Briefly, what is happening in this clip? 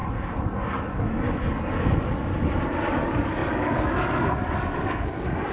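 The Blue Angels' F/A-18 Hornet jets flying over in a six-ship formation: a loud, steady jet noise whose tone slowly sweeps as the formation passes.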